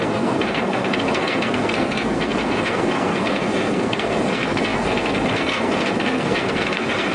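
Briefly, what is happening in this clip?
Mine train running steadily through a rock tunnel: a continuous loud rumble and rattle of the cars on the track.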